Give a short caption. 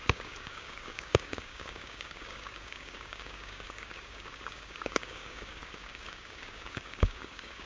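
Rain falling steadily, with many heavy drops landing close by as sharp, irregular taps.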